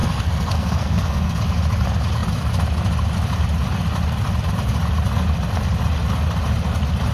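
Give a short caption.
The two piston engines of a Dassault Flamant, SNECMA Renault 12S inverted V12s, running steadily together on the ground with their propellers turning.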